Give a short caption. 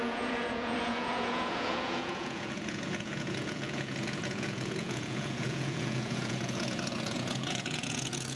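Classic Ferrari GT's V12 engine running at low speed as the car rolls slowly past.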